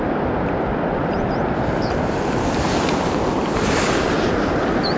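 Steady rushing noise of wind buffeting the microphone over flowing river water, with a few faint high chirps.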